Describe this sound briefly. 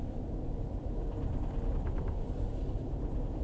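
Amtrak Texas Eagle passenger train running at speed, heard from on board: a steady low rumble of wheels on rail and running gear.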